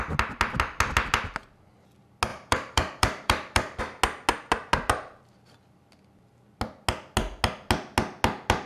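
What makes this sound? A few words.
chisel and mallet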